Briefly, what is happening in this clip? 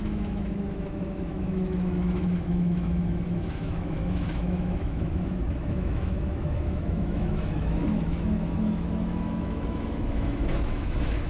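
Inside a VDL SB200 single-deck bus under way: the diesel engine and drivetrain run steadily.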